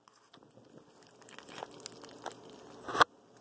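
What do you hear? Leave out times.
Capuchin monkey handling and pounding a spiky rubber toy close to the microphone: crackling rubs and scattered taps.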